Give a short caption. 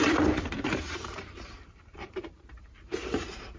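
A thin, flexible reflective sheet being handled, taped and rolled into a tube on a wooden table: irregular rustling and rubbing with several sharp knocks.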